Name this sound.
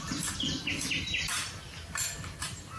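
bamboo pole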